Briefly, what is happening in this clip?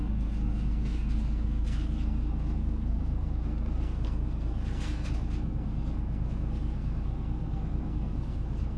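Diesel engine of a KK-MJ26HF small route bus heard from inside the cabin while driving.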